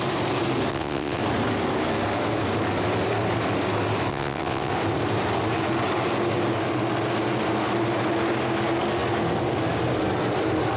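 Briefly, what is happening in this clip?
A pack of crate sprint cars' V8 engines running hard together on the track, a dense continuous engine noise whose pitch rises and falls as cars sweep past.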